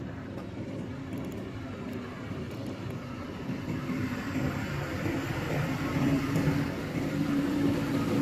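HOWO garbage compactor truck's diesel engine running as the truck drives up, its steady hum growing louder as it approaches.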